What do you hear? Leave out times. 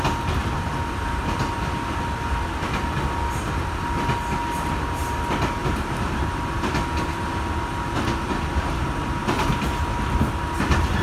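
A 205 series electric commuter train heard from inside the carriage, running at speed with a steady low rumble.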